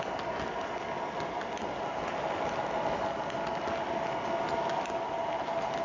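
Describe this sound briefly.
MTH Premier O-gauge SD70M model diesel locomotive running with its passenger cars: a steady hum and whine with quick clicking of wheels over the track.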